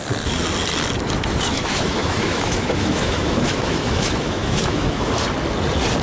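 Sea water lapping and splashing against a fishing boat's hull, with wind on the microphone; short irregular splashes come every half second or so.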